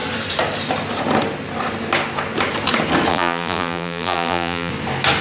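Scattered light clicks and knocks of a black plastic rear fender being handled and fitted into place on a Yamaha FZ16's swingarm, over a faint steady hum.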